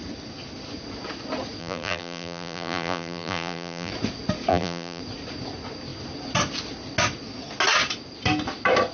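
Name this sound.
knocks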